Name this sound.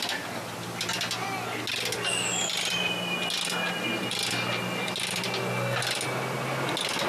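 mechanism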